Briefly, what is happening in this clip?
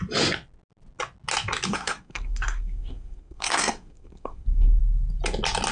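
Foil wrapper of a Donruss Soccer trading-card pack being torn open and crinkled by hand: a run of faint, irregular crackles and rips.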